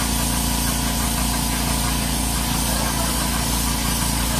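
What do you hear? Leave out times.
Gravity-feed paint spray gun hissing as it sprays paint.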